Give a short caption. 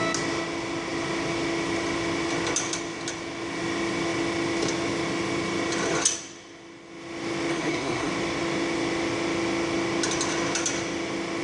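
Steady industrial machine hum with a constant whine and a few light clicks and knocks.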